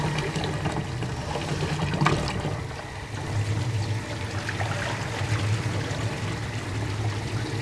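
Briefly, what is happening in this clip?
Tap water running into a stainless steel bowl of rice while hands swish and rub the grains in the water, rinsing the rice.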